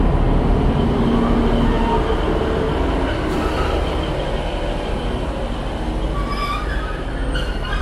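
A Northern diesel multiple unit runs slowly out past the platform, its rumble slowly fading. Short high wheel squeals come a few times near the end.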